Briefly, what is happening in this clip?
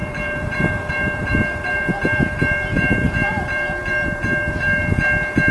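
Railroad crossing warning bell ringing steadily as the four-quadrant gates lower, the signal that a train is approaching.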